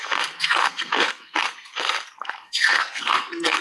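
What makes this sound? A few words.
ice crunching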